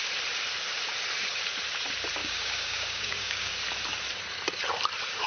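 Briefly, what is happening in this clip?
Chicken curry sizzling as it fries in a pan, a steady hiss.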